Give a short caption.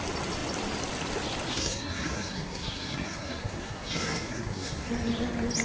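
Shallow mountain stream rushing over stones and through grass, a steady wash of water.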